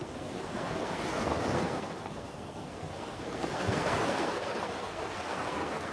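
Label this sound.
waves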